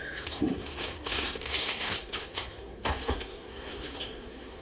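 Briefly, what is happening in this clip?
Thin clear plastic bag crinkling and rustling as hard plastic CGC graded comic slabs are handled, with light clicks and clacks of the slabs.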